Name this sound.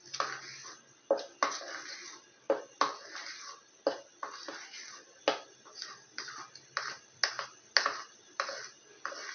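spoon stirring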